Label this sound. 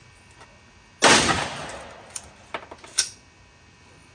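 rifle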